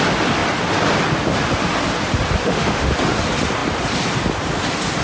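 Loud, steady rush of storm wind and heavy rain from a tornado, with gusts buffeting the microphone.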